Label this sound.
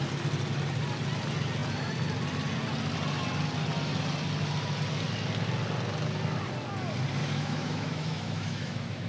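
race car engine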